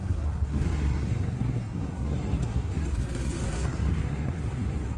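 Street traffic: motorbike and car engines running and passing, a steady low rumble.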